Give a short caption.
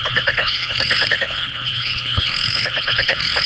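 Frogs calling.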